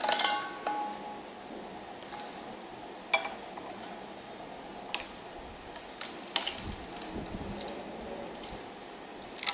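Ice cubes set down one by one onto raw fish pieces in a ceramic bowl: scattered light clicks and clinks of ice against ice and the bowl, with a louder knock about nine and a half seconds in.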